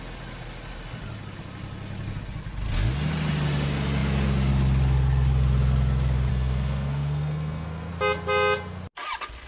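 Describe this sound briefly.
A vehicle horn sounds briefly.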